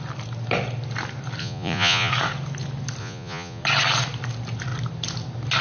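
Metal spoon stirring pieces of turkey through a thick yogurt-and-spice marinade in a plastic bowl: wet squelching in a few short bursts, with a sharp spoon click about half a second in.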